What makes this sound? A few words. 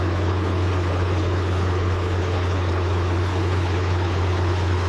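tractor engine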